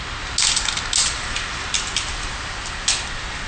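Computer keyboard keystrokes: a handful of sharp, scattered key clicks.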